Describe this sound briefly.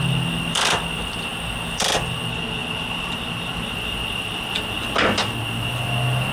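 Scattered clicks and knocks of hands working on a boat's fuel hose and fittings, at irregular intervals, over a steady high-pitched whine.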